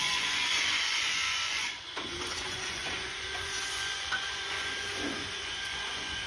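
Steel bricklaying trowel scraping and spreading mortar along the top of a brick wall, a continuous rasping scrape. It drops off suddenly about one and a half seconds in, leaving a quieter scrape over a faint steady hum.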